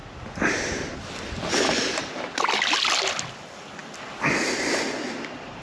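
A fish being released drops back into the pond with a splash, the sharpest sound about two and a half seconds in, among several short bursts of noise.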